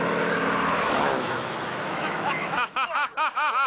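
A de Havilland DHC-2 Beaver floatplane's nine-cylinder radial engine and propeller, loud as the plane makes a low pass overhead. The pitch drops about a second in as it goes by and climbs away.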